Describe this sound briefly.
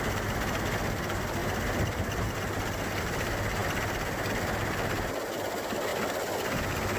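Lippmann-Milwaukee 4800R crushing and screening plant running while shell rock is fed through it: a loud, steady mix of engine hum and the rattle of the vibrating feeder and rock.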